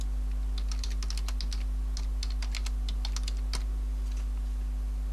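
Typing on a computer keyboard: a quick run of key clicks lasting about three seconds, starting about half a second in. A steady low hum runs underneath.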